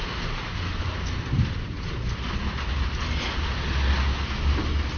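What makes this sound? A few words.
engine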